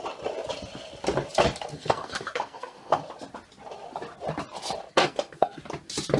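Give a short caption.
A whippet puppy making repeated short vocal sounds, with its claws clicking on a wooden floor.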